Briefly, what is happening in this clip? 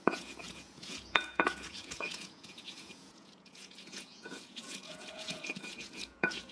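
Stone pestle pounding and grinding a spice paste of chillies, shallots and garlic in a stone mortar (Indonesian cobek and ulekan): irregular sharp knocks of stone on stone mixed with grinding scrapes.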